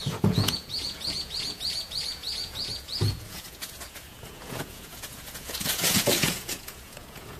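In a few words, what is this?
bird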